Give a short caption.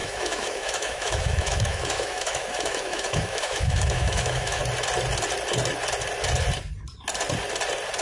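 Sewing machine stitching continuously for hand-guided machine embroidery, a fast, even run of needle strokes.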